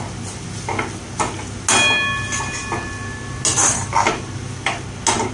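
Metal spoon scraping and knocking against a metal kadai while stirring thick mashed-potato masala. About one and a half seconds in, the spoon strikes the pan sharply and it rings for over a second, followed by more scrapes and taps.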